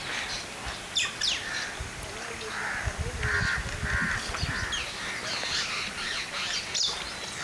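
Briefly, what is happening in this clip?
Wild birds calling and chirping, many short high calls over and over, with a few low rumbles now and then.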